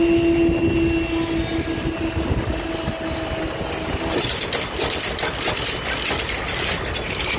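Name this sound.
level crossing barrier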